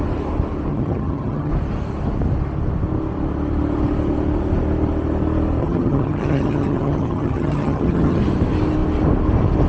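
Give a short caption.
Motor vehicle engine running without a break, its hum drifting slowly up and down in pitch over a low road rumble.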